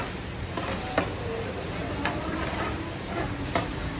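A long-handled ladle stirring chicken pieces frying in a large wide pan over a wood fire, with a steady sizzle. The ladle knocks against the pan four times, about once a second.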